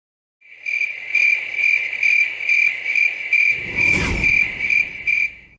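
Cricket-like chirping: a high, even chirp repeated about twice a second. A whoosh sweeps through about four seconds in.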